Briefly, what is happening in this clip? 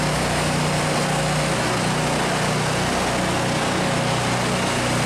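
Steady drone of running machinery with a constant low hum, unchanging throughout.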